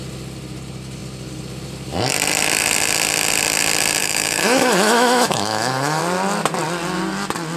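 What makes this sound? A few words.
rally car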